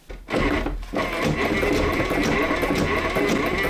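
Sailrite heavy-duty walking-foot sewing machine turned by hand, stitching through eight layers of heavy sail cloth, with repeated clicks and knocks from the mechanism. Under this load it is tougher to get going. It starts about half a second in.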